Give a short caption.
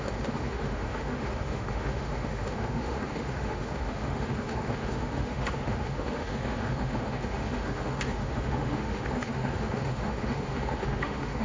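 Cream sauce simmering steadily in a cast-iron skillet, with a few faint clicks as pieces of chicken thigh are set into the pan.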